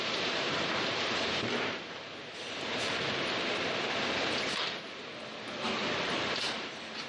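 Wooden europallets rumbling along the steel conveyor of a pallet sorting line. The noise swells as each pallet passes and dips between them, with sharp clacks of wood on metal in the second half.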